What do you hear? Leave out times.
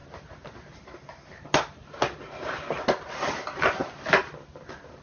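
A Funko Pop vinyl figure being taken out of its box: the packaging rustles.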